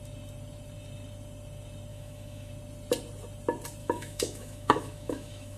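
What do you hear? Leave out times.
Metal spoon scraping and knocking against a stainless steel pot as thick milk pudding is spooned out into a glass baking dish: irregular sharp clicks in two bursts with a quieter stretch between, over a steady low hum.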